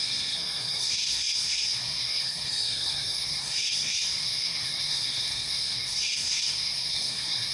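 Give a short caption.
Night insects: a steady high trill of crickets.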